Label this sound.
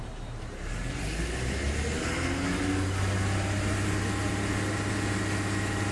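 crane engine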